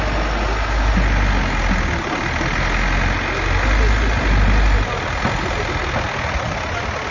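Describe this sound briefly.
Backhoe loader's diesel engine running steadily as the machine drives over rough earth with its front bucket down.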